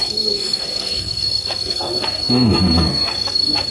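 A steady high cricket trill under soft clicks and smacks of a man eating rice and pork with his hand and chewing. Just past halfway a short low hum, about half a second long, the loudest sound.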